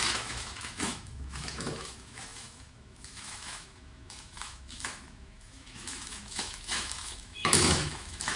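Plastic mailer packets crinkling and rustling as they are handled and opened, in irregular bursts, with the loudest burst about seven and a half seconds in as a packet is cut open.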